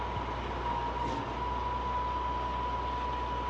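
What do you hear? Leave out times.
Truck-mounted concrete pump running steadily while it pumps concrete through its boom hose: a low engine drone with a steady high whine over it and a few scattered knocks.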